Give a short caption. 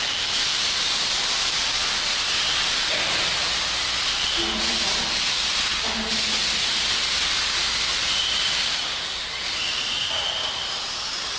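Radio-controlled off-road buggies running laps on an indoor dirt track: a steady hiss of tyres and electric motors with brief high whines.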